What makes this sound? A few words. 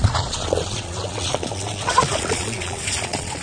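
water splashing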